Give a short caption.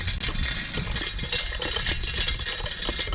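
Wind buffeting the microphone and tyre noise from riding an old bicycle along a paved road, with the bike rattling.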